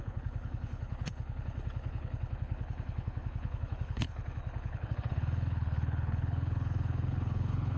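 Motorcycle engine starting up and running with an even low beat, then louder and steadier from about five seconds in. Two sharp clicks about one and four seconds in.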